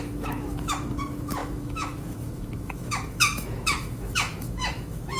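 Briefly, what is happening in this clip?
A stylus squeaking and tapping on a tablet's glass screen as words are handwritten: a quick run of short strokes, each sliding down in pitch, with brief pauses between letters.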